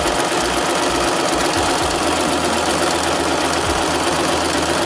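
Singer Prelude electric sewing machine running steadily at speed, stitching a straight seam with a fast, even clatter.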